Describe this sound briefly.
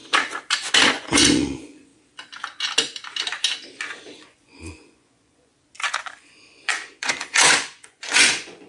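Marantz Model 1810 cassette deck's piano-key transport buttons and cassette door clicking and clunking: keys pressed, the door opened, a cassette put in and the door pushed shut. A series of separate clicks and knocks with several heavier clunks among them.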